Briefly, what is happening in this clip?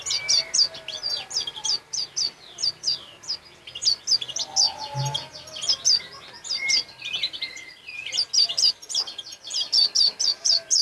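Goldfinch fledgling begging for food while being hand-fed.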